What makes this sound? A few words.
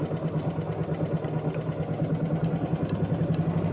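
boat engine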